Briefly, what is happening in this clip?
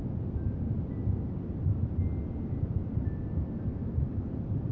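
Steady low rumbling noise with frequent irregular surges, and a few faint, brief high tones now and then: a designed ambient rumble under a guided meditation.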